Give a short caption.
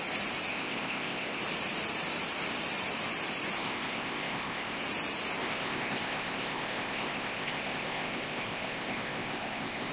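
Waterfall: water cascading over rock ledges and into a rocky stream, a steady rushing noise.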